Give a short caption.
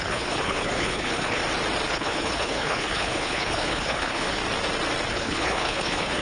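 A 9 hp go-kart engine heard up close from the kart itself, running hard with its pitch climbing and falling again and again as the kart accelerates along the straights and slows for the corners. A loud, even rushing noise lies under it throughout.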